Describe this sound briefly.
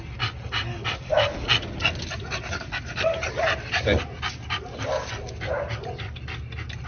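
American bully dog panting quickly and steadily, breath after breath.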